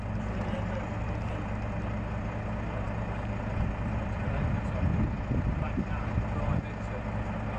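Heavy diesel lorry engine idling steadily, growing louder and rougher from about four and a half seconds in and settling back to its steady idle about two seconds later.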